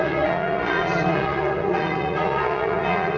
paris, saint gervais, church bells
the sunday bells of the church recorded from outside - in the background some traffic and approaching people
international cityscapes - topographic field recordings and social ambiences
paris, saint gervais church, 12 December 2009